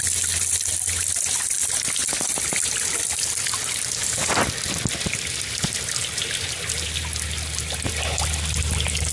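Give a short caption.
Pond water trickling and lightly splashing as a net full of small koi is lowered and emptied into the water.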